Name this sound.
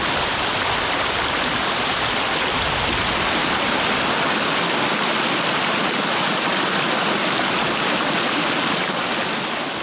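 river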